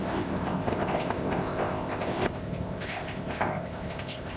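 Demolition excavator's diesel engine running steadily, with rough crunching and clanking of concrete and steel as its jaws tear at the building. There are two sharp cracks, about two and a half and three and a half seconds in.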